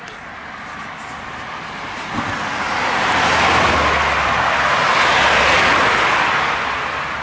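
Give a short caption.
A road vehicle driving past close by.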